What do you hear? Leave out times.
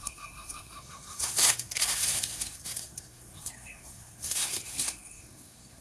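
Dry grass crackling and rustling as a lesser coucal shifts at its nest and leaves.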